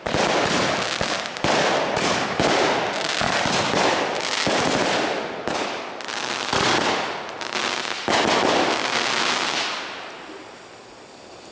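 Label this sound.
fireworks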